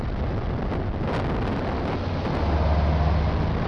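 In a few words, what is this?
armoured vehicle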